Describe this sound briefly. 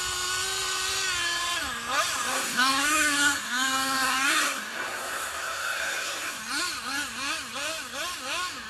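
Nitro engine of a Traxxas Nitro 4-Tec RC car running while the car is drifted.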